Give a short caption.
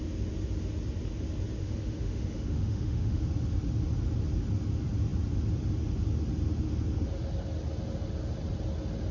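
Boeing 737-500 cabin noise during climb-out, heard from a seat beside the wing: a steady drone of the CFM56-3 turbofans and rushing air.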